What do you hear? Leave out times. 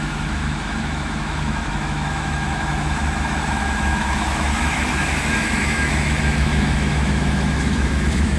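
Class 158 diesel multiple unit's underfloor diesel engines running with a steady low drone that grows louder as the train pulls along the platform and passes close by.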